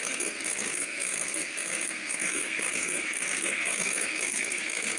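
Electric mixer running steadily, its beaters whipping egg whites in a bowl toward stiff peaks, a constant whine with a fast rattling clatter of the beaters against the bowl.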